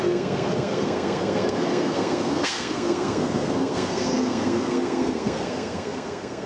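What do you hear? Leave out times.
NS Sprinter electric multiple unit passing along the platform.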